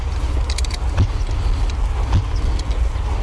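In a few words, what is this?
spark plug wrench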